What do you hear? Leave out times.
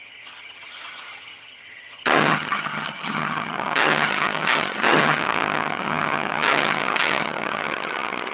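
Gunshots.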